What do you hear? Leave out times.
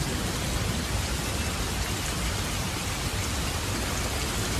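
Steady rain falling.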